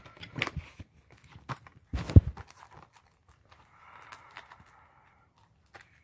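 Gift wrapping paper crinkling and rustling as it is handled and torn, with scattered light clicks and a single thump about two seconds in. Softer rustling follows.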